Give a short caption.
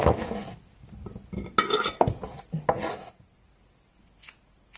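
Kitchen knife cutting tofu into cubes on a wooden chopping board: irregular knocks of the blade against the board, with a few longer, noisier stretches between them.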